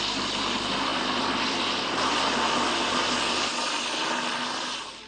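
Personal blender motor running steadily at high speed, grinding soaked sago pearls, millet and curd into a fine idli batter. It cuts off about four and a half seconds in.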